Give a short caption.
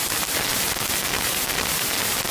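Steady static hiss with irregular crackles and pops, the surface noise of an old recording.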